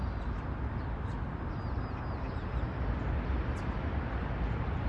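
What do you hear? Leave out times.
Steady outdoor background rumble with small birds chirping now and then.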